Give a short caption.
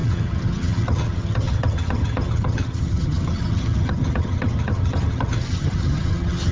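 Cleaver chopping cucumber and roast meat on a thick round wooden chopping block: quick strikes in runs, with short pauses between them. A steady low rumble of street traffic runs underneath.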